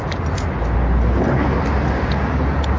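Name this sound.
traffic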